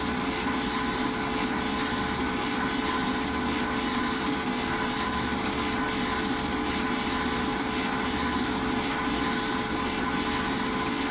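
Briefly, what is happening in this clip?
Film projector running: a steady mechanical whir and hum with a few constant tones over a hiss.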